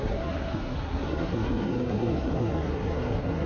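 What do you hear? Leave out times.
Motorcycle riding along, its engine running steadily under a heavy low rush of wind on the microphone.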